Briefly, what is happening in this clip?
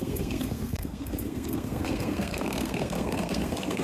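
Hard-shell suitcase wheels rolling over brick paving: a loud, steady rumbling rattle.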